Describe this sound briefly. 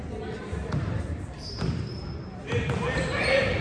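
A basketball bouncing on a hardwood gym floor as players dribble up the court, with players' and spectators' voices echoing in a large gym.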